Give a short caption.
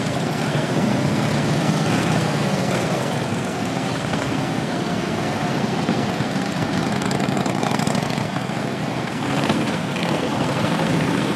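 A group of Harley-Davidson V-twin touring motorcycles idling and running.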